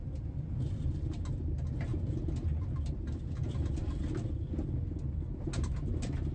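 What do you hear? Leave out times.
Vehicle heard from inside its cabin while driving: a steady low engine and road drone.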